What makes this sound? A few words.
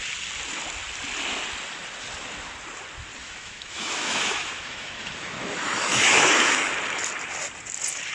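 waves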